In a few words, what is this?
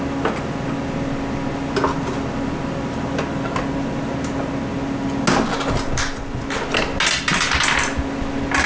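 hand tools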